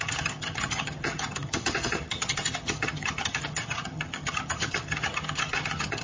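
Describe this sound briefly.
Fast typing on a Rexus mechanical keyboard with brown switches: a dense, continuous patter of key clacks, with a few louder strikes now and then. Brown switches are tactile with no click, which makes this the quieter keyboard of the pair.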